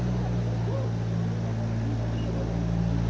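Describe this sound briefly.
Zoo tram's motor running steadily as it tows open carriages slowly along a paved path, a steady low drone heard from on board.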